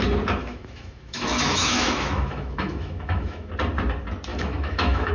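Adjustable wrench and old chrome shower head being worked loose on the shower arm threads: a few sharp knocks of metal on metal, a longer scrape about one and a half seconds in, then small clicks and rattles as the head is turned off by hand.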